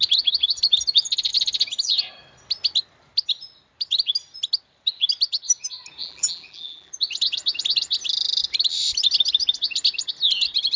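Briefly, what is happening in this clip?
European goldfinch singing: long runs of fast twittering and trills.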